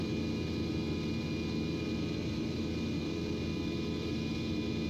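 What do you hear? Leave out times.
Yak-42D's rear-mounted Lotarev D-36 turbofan running steadily in flight, heard in the cabin right beside the engine: a loud, harsh drone with several steady whining tones over it.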